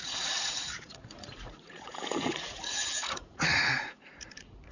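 Spinning reel being cranked against a hooked fish, its gears whirring as line is reeled in.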